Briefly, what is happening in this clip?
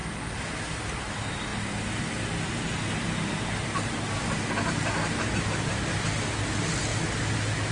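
Steady outdoor background noise.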